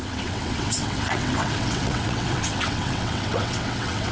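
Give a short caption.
Diesel engine of a Mahindra tractor-mounted backhoe loader running steadily while the steel backhoe bucket digs into broken concrete and brick rubble, with frequent irregular sharp clacks and knocks of stone against the bucket.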